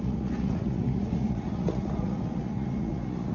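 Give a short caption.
Steady low mechanical hum, with a few soft knocks as hands move chopped tomatoes and green peppers on a board and clay tray.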